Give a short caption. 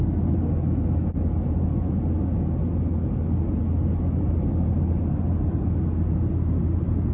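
Steady low cabin rumble aboard a Boeing 737-900 airliner.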